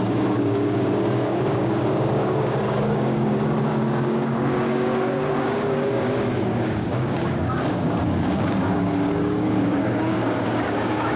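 A pack of pro stock dirt track race cars' V8 engines running hard together, a loud steady engine drone whose pitches waver as the cars accelerate and pass.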